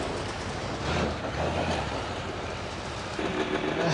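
Snowmobile engine running. A steady engine note comes in about three and a half seconds in, over a noisy background with a brief low rumble about a second in.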